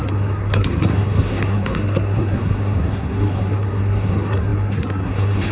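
Fingers handling a paper interleaf sheet and plastic card-sleeve pages in a trading-card binder: light rustling and scattered small clicks, over a steady low hum.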